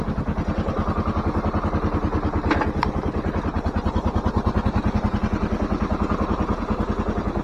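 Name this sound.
motorcycle engine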